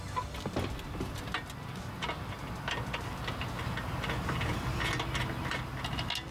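Irregular small clicks and light rattles of hands working wiring connections and brackets loose from the brake pedal assembly under a truck's dashboard, over a steady low hum.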